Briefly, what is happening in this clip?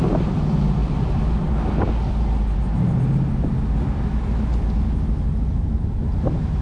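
2019 Ford Mustang GT's 5.0 L V8 engine and exhaust running in third gear at around 30 mph in Track drive mode, heard from the driver's seat with the roof down.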